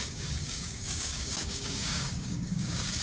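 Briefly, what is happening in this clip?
Dry grass and crabgrass being pulled up by hand and handled: uneven rustling and tearing with many small crackles and a few louder snaps.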